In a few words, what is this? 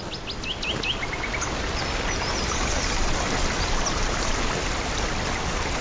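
river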